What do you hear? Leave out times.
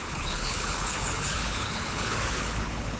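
Steady outdoor sea ambience: wind rumbling on the microphone.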